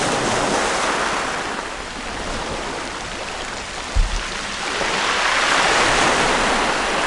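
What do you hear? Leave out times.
Ocean surf breaking and washing up the beach.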